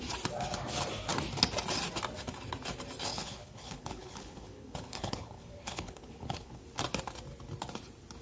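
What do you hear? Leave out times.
Cardstock handled by hands as glued edges of a paper box are pressed together: irregular soft crinkles, rustles and small taps of the card.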